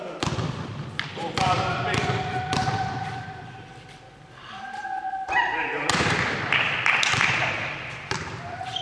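Basketball bouncing on a sports-hall floor at the free-throw line, a series of sharp thuds, then a busier stretch of impacts and scuffling around the shot and rebound about five and a half seconds in. Voices call out across the echoing hall.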